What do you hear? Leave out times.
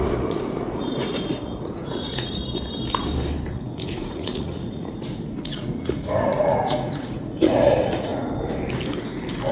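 Close-miked chewing and biting of a mouthful of rice and fish curry, with wet mouth clicks and squishes throughout.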